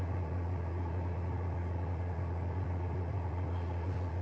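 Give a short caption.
Steady low electrical hum with a faint even hiss beneath it, unchanging throughout.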